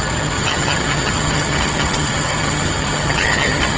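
A steady high-pitched insect drone, with a few faint scraping strokes of a scratcher on a scratch-off lottery ticket.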